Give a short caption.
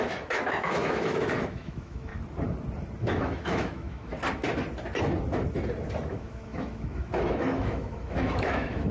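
Scrap metal from a fork truck being crushed and dragged through an industrial scrap-processing machine.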